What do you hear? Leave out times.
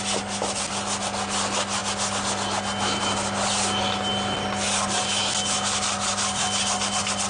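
A wheel brush scrubbing inside an alloy wheel's barrel in quick, repeated strokes. A steady low hum runs underneath.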